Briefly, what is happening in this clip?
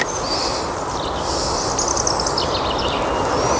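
Small birds chirping and trilling over a steady low rush of background noise that swells slightly, with a few faint light clicks.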